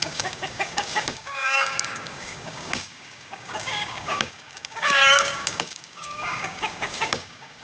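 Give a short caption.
Axe chopping into the trunk of a black gum tree.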